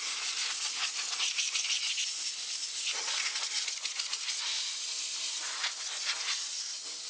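Compressed air hissing steadily from a blow gun as it blasts dust out of a vintage electric heater's drum fan, the hiss wavering slightly as the nozzle moves.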